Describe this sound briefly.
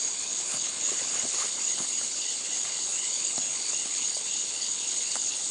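Insects droning steadily at a high pitch.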